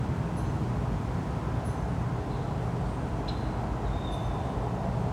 Sound effects > Human sounds and actions
Under the Bridge - Cars, Trains, Birds, Wind, Rain
atmos, wind, cars, atmospheric, white-noise, atmosphere, ambiance, soundscape, atmo, bridge, urban, rain, ambient, trains, background, general-noise, ambience, noise, traffic, field-recording, city